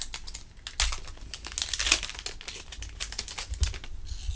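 Baseball trading cards handled by hand, flipped and slid over one another: an irregular run of light flicks and rustles, with a longer swish near the end.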